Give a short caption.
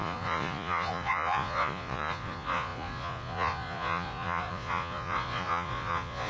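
A dog barking again and again.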